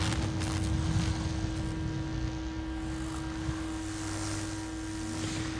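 Electrical streetlight buzzing with a steady hum, over a low rumble, as the tail of a loud crackling electrical blast fades away in the first second or two.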